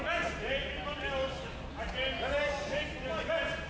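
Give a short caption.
Steel HEMA training swords clashing in a fencing bout.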